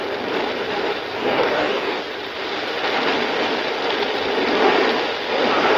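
Shortwave static hissing from the small speaker of a Degen CY-1 radio tuned to 6.250 MHz in the 49-metre band, with no clear voice coming through. The hiss grows a little louder in the second half as the volume is turned up.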